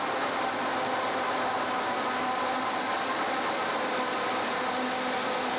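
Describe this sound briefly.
Self-propelled forage harvester chopping standing maize, running steadily with a constant hum of several tones.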